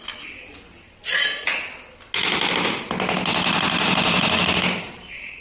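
Mallet rapidly tapping a vitrified tile strip down into a wet mortar bed, bedding it level: a fast, even run of light taps, many a second, lasting about two and a half seconds. A single knock comes about a second in.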